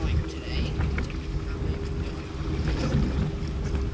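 Water lapping and slapping against a boat's hull, with wind on the microphone as a low rumble and scattered small clicks and splashes; a faint steady hum runs underneath.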